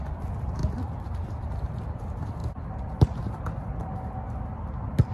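A soccer ball kicked twice, two sharp thuds about two seconds apart, over the patter of players' running footsteps on grass and a steady low rumble.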